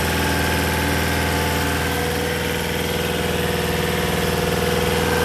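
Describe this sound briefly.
Caterpillar 246D skid steer's diesel engine running at idle.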